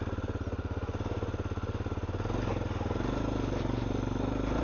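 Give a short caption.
Dual-sport motorcycle engine running at low to middling revs while climbing a gravel track.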